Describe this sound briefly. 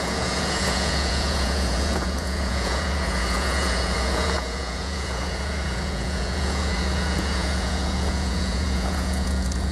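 Getman A64 boom truck's Mercedes 904 diesel engine idling steadily, a low, even hum.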